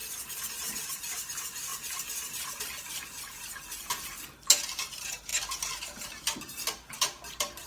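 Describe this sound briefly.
Wire whisk beating creamy tomato soup in a stainless steel stockpot, blending in the egg-yolk and cream liaison: a steady swishing with frequent clicks of the wires against the pot's sides, and a few sharper knocks.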